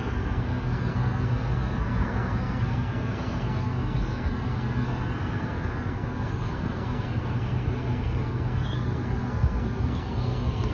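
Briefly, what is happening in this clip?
Waratah double-deck electric train standing at the platform, humming steadily.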